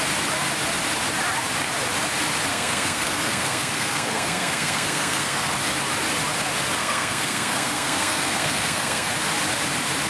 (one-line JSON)
{"title": "Zeche Zollverein, Essen, Deutschland - essen, zeche zollverein, schacht XII, water tower installation", "date": "2013-10-04 22:21:00", "description": "Am Schacht XII - der Klang von Besuchern und einem Wasser Turm - einer temporären Installation von rAndom International zur Ausstellung \"urbane Künste\" 2013. Eine Aufnahme freundlicherweise für das Projekt Stadtklang//:: Hörorte zur Verfügung gestellt von Hendrik K.G. Sigl\nAt Schacht XII- the sound of a water tower and visitors - at a temporary installation by rAndom International presented at \"urban arts\" in 2013\nyou can watch a video documentation of the object here:\nProjekt - Stadtklang//: Hörorte - topographic field recordings and social ambiences", "latitude": "51.49", "longitude": "7.04", "altitude": "51", "timezone": "Europe/Berlin"}